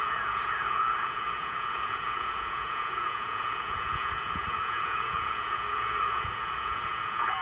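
Steady hiss and static from a President Lincoln II+ CB radio's speaker on channel 38 lower sideband, with no clear station and several faint steady tones under the hiss. Just before the end a warbling sideband voice starts to come through the noise.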